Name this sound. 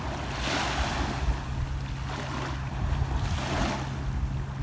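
waves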